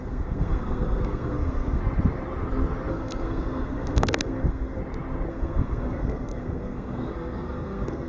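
Axial Ryft RC rock bouncer's electric motor and drivetrain running under varying throttle on sand, with a couple of sharp clicks about three and four seconds in.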